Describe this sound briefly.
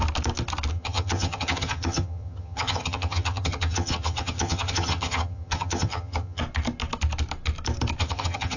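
Touch-typing on an IQUNIX A80 Explorer 80% mechanical keyboard with clicky Cherry MX Blue switches, sitting on a bare desk: a fast, continuous patter of keystrokes broken by a few brief pauses.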